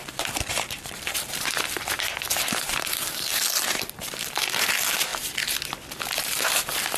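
White plastic postal mailer bag being cut open with scissors and handled, its plastic crinkling and crackling irregularly throughout.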